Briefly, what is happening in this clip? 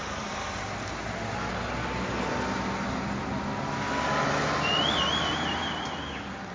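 Road traffic with a vehicle passing.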